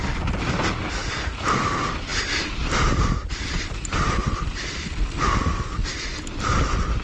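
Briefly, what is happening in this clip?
Mountain bike ridden fast down a rough dirt trail: wind rushing over the microphone, with tyres and frame rattling and knocking over the ground.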